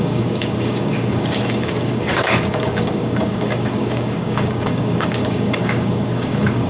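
Hands handling a small plastic toy capsule: faint taps and clicks, with one sharper click about two seconds in, over a low steady hum.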